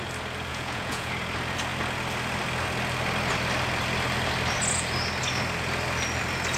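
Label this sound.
diesel locomotive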